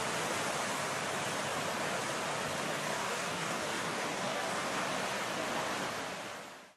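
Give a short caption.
River rapids rushing steadily as whitewater.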